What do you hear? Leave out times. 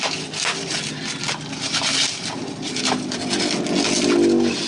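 Black bubble-wrap packaging being snipped with scissors and pulled off a box. The plastic crinkles and crackles in quick, irregular bursts.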